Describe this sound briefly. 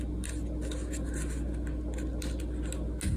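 Dashcam packaging and accessories handled by hand: light rustling, scratching and scattered small clicks.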